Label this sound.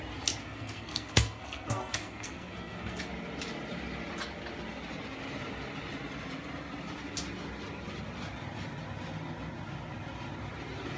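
ambient hum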